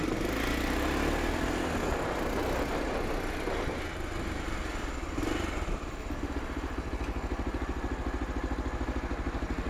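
Motorcycle engine running as the bike is ridden slowly along a street. About two thirds of the way in it eases off into a slow, even, idle-like beat as the bike comes to a stop.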